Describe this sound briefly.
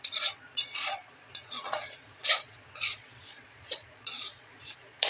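Metal spoon scraping and clinking against a metal kadhai as thick masala with pieces of elephant foot yam is stirred and fried down, in irregular strokes.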